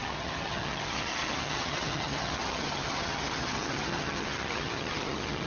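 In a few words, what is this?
ocean surf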